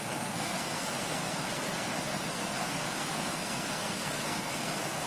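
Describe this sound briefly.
Steady rushing roar of tidal rapids and their standing wave running hard during a very large tidal exchange.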